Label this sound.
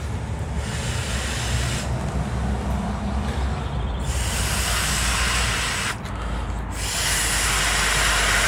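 mouth blowing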